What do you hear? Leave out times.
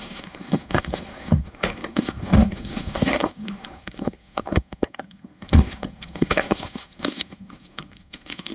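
Plastic packaging on a toy box being torn open and crinkled by hand.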